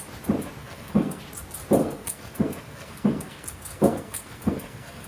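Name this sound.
dog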